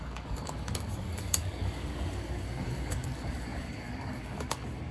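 Thin plastic water bottle crackling and clicking in the hand as a plant cutting is pushed down through its neck: a few scattered sharp clicks, the loudest about one and a half seconds in, over a steady low rumble.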